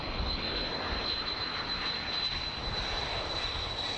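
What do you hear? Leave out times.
Boeing 727's three rear-mounted turbofan engines whining and rumbling as the jet flies low on final approach.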